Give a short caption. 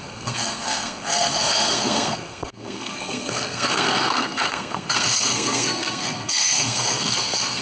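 Paper polyhedron nets rustling and scraping across card as their strings are pulled and they fold up, in uneven bursts.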